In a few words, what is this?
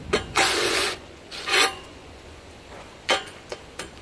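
power tools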